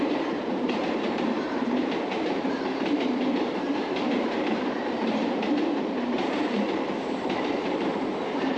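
Mumbai suburban electric local train running through the station without stopping: a loud, steady rumble of wheels with repeated clickety-clack over the rail joints.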